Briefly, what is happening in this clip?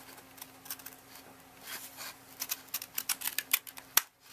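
Decorative-edge craft scissors cutting through a sheet of white paper: runs of short, crisp snips with brief pauses between them.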